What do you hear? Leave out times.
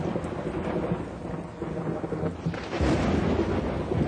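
Thunderstorm with heavy rain hissing steadily.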